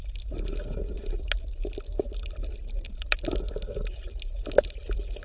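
Underwater ambience: bubbling, gurgling water over a steady low rumble, with many scattered clicks and pops.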